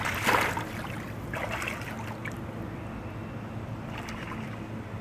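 Pool water splashing as a swimmer ducks under to do a handstand, then softer sloshing and lapping of the water, with a second small splash about three and a half seconds in. A steady low hum runs underneath.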